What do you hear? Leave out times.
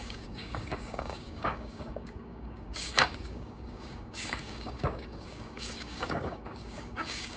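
Pages of large glossy picture books being turned by hand.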